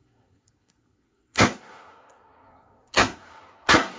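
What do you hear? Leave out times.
Early-WWII Thompson M1928 submachine gun with a Cutts compensator firing .45 ACP.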